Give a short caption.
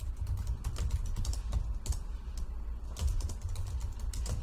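Typing on a computer keyboard: a quick, uneven run of keystrokes.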